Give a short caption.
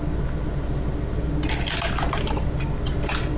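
Computer keyboard typing in short bursts of keystrokes.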